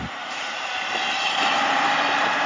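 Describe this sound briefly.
CAT C15 diesel engine of a Western Star 6900XD heavy truck running under way, its pitch falling and rising as it drives.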